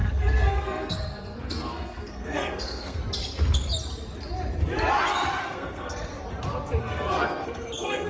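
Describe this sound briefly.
Volleyball rally in a gymnasium: the ball struck again and again, with players and spectators shouting and cheering at intervals.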